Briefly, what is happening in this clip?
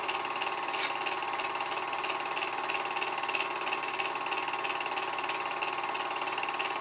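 Film projector running: a steady mechanical whir with a few faint clicks.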